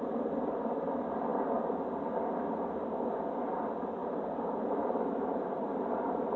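Two Sikorsky UH-60 Black Hawk helicopters flying over, a steady drone of their rotors and twin turboshaft engines with a hum of several steady tones.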